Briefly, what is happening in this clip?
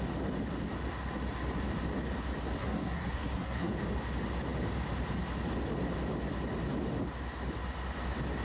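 CSX GE CW44AH diesel-electric locomotive running with a loud, steady rumble.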